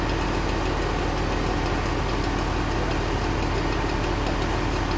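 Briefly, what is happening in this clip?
An engine idling steadily, without revving.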